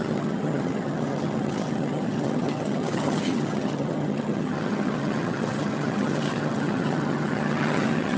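Inside a moving route bus: the engine running steadily with road and tyre noise, plus a few faint rattles now and then.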